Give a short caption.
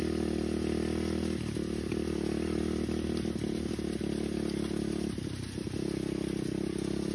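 Pit bike engine running hard while being ridden, the revs rising and falling several times as the throttle is opened and eased off.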